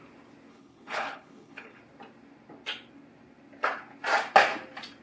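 A person drinking from a plastic cup, close to the microphone: a few short sips and swallows with soft clicks between, loudest in a cluster about four to five seconds in.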